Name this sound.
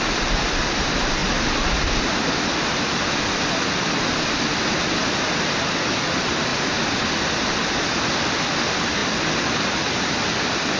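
waterfall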